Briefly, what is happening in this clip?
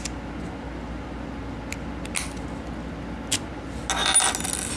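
Brass Master Lock padlock worked with its key: four sharp metallic clicks of the shackle and lock mechanism.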